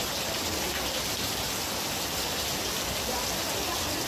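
Steady rain falling on wet ground: an even hiss with scattered drop ticks.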